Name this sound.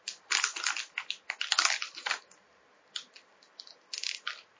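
plastic bag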